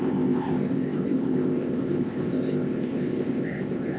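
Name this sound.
wind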